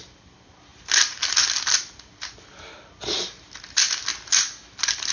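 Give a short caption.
Plastic 3x3 speedcube being turned fast by hand.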